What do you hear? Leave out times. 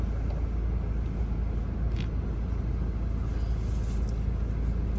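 Steady low engine rumble heard from inside a vehicle's cab, with no change in pitch or level.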